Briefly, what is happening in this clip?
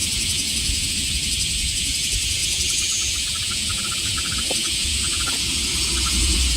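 Steady, high-pitched chorus of insects, with a faint low rumble underneath and a few faint ticks.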